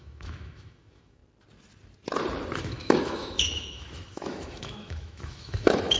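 Tennis point on an indoor hard court: a few faint ball bounces, then four sharp racket strikes on the ball, the serve about two seconds in and the rally shots roughly a second and a half apart, echoing in the hall. Short high squeaks of shoes on the court come between the shots.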